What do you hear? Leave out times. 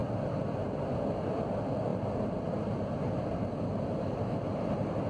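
CAF AS 2014 steel-wheeled electric metro train running through a tunnel, heard from inside the front car as a steady, loud rumble of wheels on rail.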